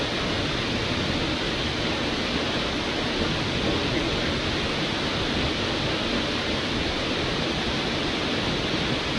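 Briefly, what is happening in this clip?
Waterfall pouring into a plunge pool: a steady, even rush of falling water.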